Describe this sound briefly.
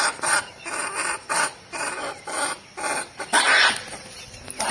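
Rhesus macaques screeching in a fight.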